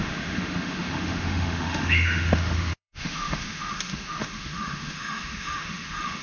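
Rustling handling noise from the sandwich maker's card package being held, then, after an abrupt cut about two and a half seconds in, a bird calling over and over, about two short calls a second.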